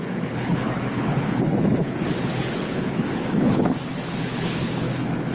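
A boat under way in rough water: its engine hums steadily under wind on the microphone and water rushing past the hull, with two heavy thuds and rushes of spray as the hull slams into waves, about one and a half seconds in and again about three and a half seconds in.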